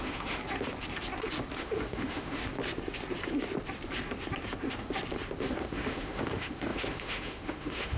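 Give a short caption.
A litter of young puppies nursing from their mother: a busy run of quick wet sucking and smacking clicks, with a few small squeaks and grunts among them.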